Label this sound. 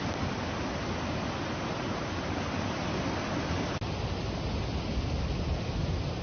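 water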